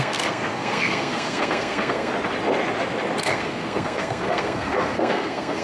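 LMS Jubilee class steam locomotive and its coach rolling slowly over station trackwork: a steady rumble of wheels on rail, broken by a few irregular clanks as the wheels cross joints and points.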